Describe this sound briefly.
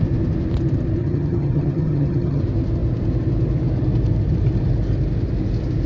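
Steady low rumble of a moving road vehicle, engine and tyre noise heard from inside the cabin.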